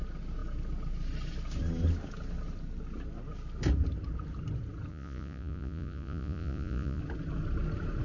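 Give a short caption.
Low, steady rumble of a small boat's outboard motor running slowly, with two short knocks against the boat late on.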